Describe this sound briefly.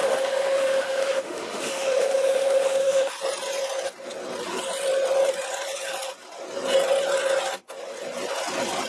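Vertical metal-cutting bandsaw running, its blade cutting a thin steel plate with a steady rasping scrape.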